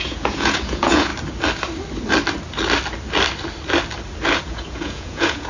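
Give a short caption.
Potato chips, Good Health avocado oil chips, being bitten and chewed close to the microphone. Faint crinkling of the chip bag comes first.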